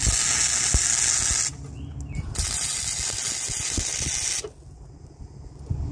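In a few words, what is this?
welder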